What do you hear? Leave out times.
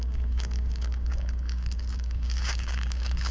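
Packaging of a two-wheeler ball-racer (steering bearing) set crinkling and tearing as it is opened and the parts handled, with many small scattered clicks, over a steady low hum.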